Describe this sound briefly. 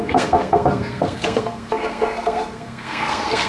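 Metal clicks and clinks as a chuck key is fitted into a lathe tailstock drill chuck and turned by hand to drive a tap.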